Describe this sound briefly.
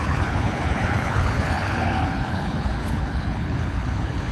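Road traffic: a steady rush of car tyres and engines, swelling several times as vehicles drive past.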